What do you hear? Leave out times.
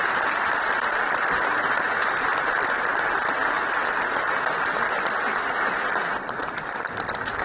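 Large audience applauding, a dense continuous wash of clapping.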